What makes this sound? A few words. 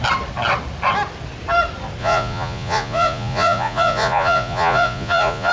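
flamingo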